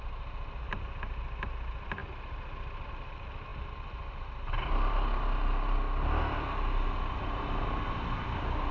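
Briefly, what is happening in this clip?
Motorcycle running on the road while being ridden, a steady engine and road noise.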